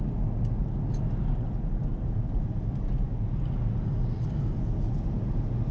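Inside the cabin of a Jaguar XF 3.0 V6 diesel on the move: a steady low rumble of engine and road noise at an even cruising speed.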